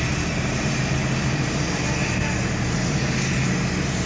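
Reach stacker's diesel engine running steadily under load, a constant low drone, while its boom holds a heavy suspended load.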